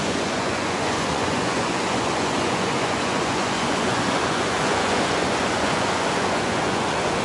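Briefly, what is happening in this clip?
Gulf of Mexico surf washing onto the beach: a steady hiss of breaking waves that swells and eases gently.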